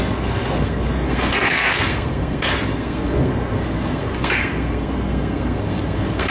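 Gloved hands massaging a shoulder: a brief hiss a little under two seconds in, then three sharp clicks about two seconds apart, over a low steady hum.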